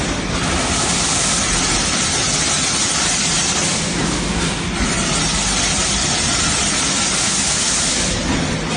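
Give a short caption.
Machinery running on a gabion wire-mesh production line.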